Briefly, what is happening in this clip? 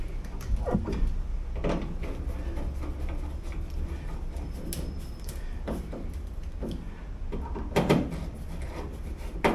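Scattered small clicks, taps and rubbing of metal door-lock parts being handled and screwed into place.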